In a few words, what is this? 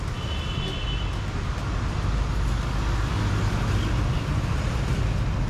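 road traffic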